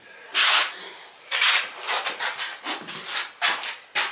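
Short scraping and rubbing noises, a few a second, some louder than others, as the metal lid of a home canning autoclave is worked loose and opened.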